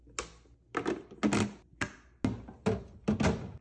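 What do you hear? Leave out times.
Close-up ASMR handling sounds.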